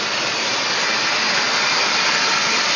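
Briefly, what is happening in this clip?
Model railway trains running on the layout.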